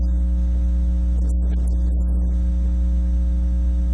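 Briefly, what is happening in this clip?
Steady electrical mains hum with a ladder of overtones on the audio feed, holding at one level throughout.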